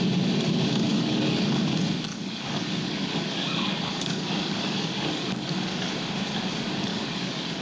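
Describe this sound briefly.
Steady car engine and road noise inside a moving car, heard through the playback of a videotaped drive.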